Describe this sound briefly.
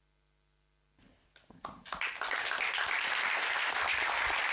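A faint steady electrical hum.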